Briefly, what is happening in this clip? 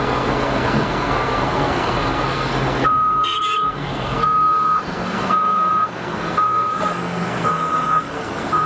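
Caterpillar 972M wheel loader's diesel engine running steadily as it works.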